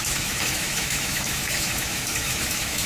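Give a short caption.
Steady rain falling on tree leaves and leaf-covered ground, with many single drops ticking through the patter.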